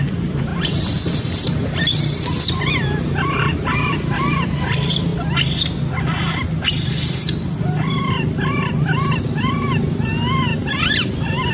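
Baby macaque crying: a rapid string of short squeaky calls, each rising and falling in pitch, broken by several harsh shrill screams.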